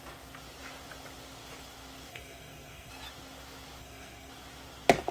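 Sliced onions and peppers tipped from a plastic bowl into a frying pan of cooking chicken: faint soft rustling over a steady low hum. Two sharp clanks of kitchenware near the end.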